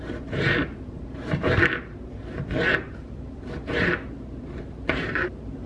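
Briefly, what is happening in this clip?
Kitchen knife cutting tomatoes on a plastic cutting board.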